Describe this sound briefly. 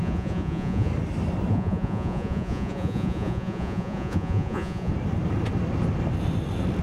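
Steady low rumble of cabin noise inside an Airbus A380 airliner on final approach, from its engines and the air rushing past the airframe.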